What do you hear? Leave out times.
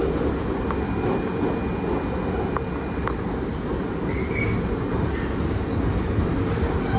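New York City subway train running, with a steady rumble of steel wheels on rail.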